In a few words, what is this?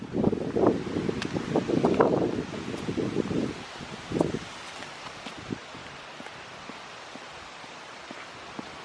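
wind noise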